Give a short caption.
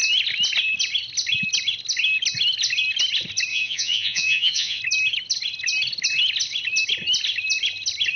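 Tailorbirds calling: a quick, even run of repeated high-pitched chirps from a looped bird-luring call recording.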